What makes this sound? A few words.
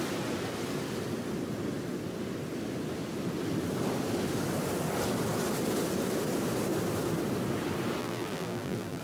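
wind and surf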